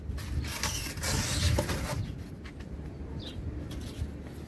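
Sheet of polystyrene foam insulation scraped and pushed into place against a metal door between wooden battens, a rasping scrape loudest from about one to nearly two and a half seconds in, then a few light knocks and a short squeak.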